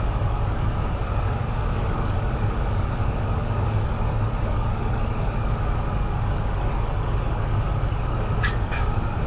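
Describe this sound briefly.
Peterbilt truck's diesel engine and drivetrain heard from inside the cab while driving, a steady low running sound with cab and road noise.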